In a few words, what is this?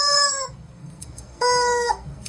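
dog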